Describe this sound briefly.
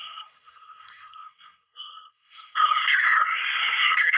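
Female grey francolin (teetar) calling.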